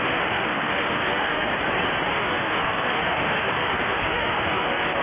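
Steady, even hiss of microphone static, with no distinct sounds standing out.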